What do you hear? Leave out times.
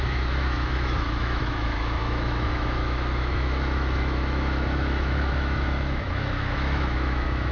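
Hero XPulse 200 motorcycle's single-cylinder engine running under way on a rough road.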